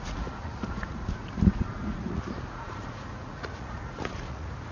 WLD: Calgary, Christ Church Bells
World Listening Day, Christ Church, Calgary, Handbells, bells, soundscape